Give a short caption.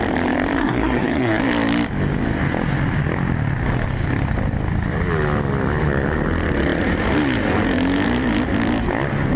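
Motocross bike's engine heard from on board while racing over a dirt track, its pitch rising and falling again and again with the throttle.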